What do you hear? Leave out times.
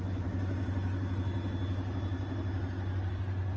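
EMD diesel-electric freight locomotives passing close with their engines working under load, a loud steady low drone.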